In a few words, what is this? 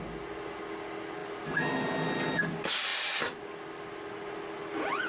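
CNC mill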